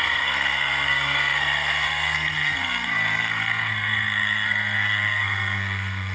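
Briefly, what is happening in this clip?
Classic BMW racing sidecar outfit's engine running hard at high revs.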